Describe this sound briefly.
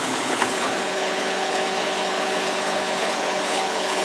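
Heavy vehicle and mobile crane engines running in a yard.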